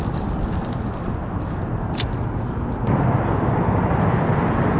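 Steady rumble of road traffic crossing the bridge, with two sharp clicks a little over one and a half and two and a half seconds in, after which the rumble grows louder.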